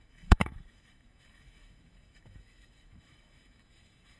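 Two sharp cracks in quick succession about half a second in, then faint rustling.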